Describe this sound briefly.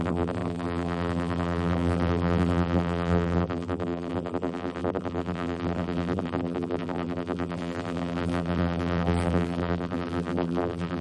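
City street traffic with Siemens Combino trams running on street track, a motor scooter passing, and voices of people nearby.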